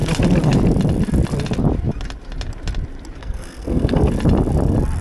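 Bicycle jolting and rattling over cracked, rough asphalt: a dense clatter of small knocks and rattles for about the first two seconds, easing off, then coming back for about a second around four seconds in.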